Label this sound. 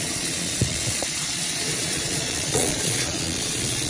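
running water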